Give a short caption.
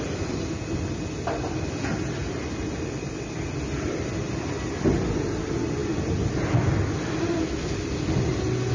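NPC 400H injection moulding machine and its Sepro take-out robot running: a steady machine hum and hiss, broken by a few sharp clunks and clicks.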